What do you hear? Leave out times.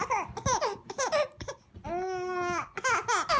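Baby laughing in a string of short, high giggles.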